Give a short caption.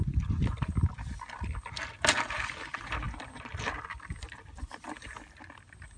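Hands scooping and sloshing through mud and shallow muddy water in a pit, with irregular splashes and scrapes.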